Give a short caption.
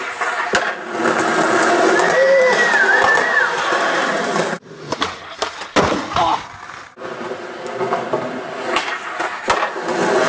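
Skateboard wheels rolling on concrete, broken by sharp clacks of the board popping and landing, across several short edited clips that cut off abruptly.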